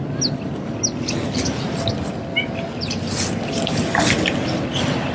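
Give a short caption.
Small birds chirping in quick, short, high falling notes over a low steady background.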